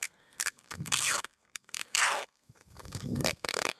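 Adhesive tape pulled off its roll in three or four noisy, zipping strips, each about half a second long, as it is wound around a stack of soap bars.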